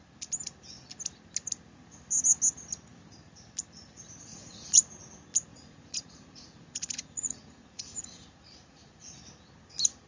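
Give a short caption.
Blood-breasted flowerpecker (cabai gunung) calling and twittering in a quick run of very high, thin, sharp notes.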